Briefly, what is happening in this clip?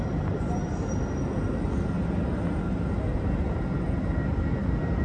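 Steady low rumble of a large railway station's ambient noise echoing under the trainshed roof, with a few faint steady high tones.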